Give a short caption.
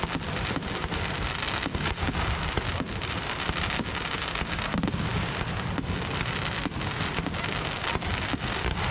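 Fireworks display.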